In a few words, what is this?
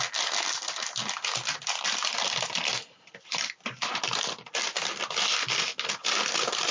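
paper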